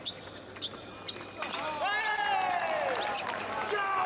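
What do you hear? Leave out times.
Foil bout sounds: footwork stamping on the piste and sharp clicks of blades.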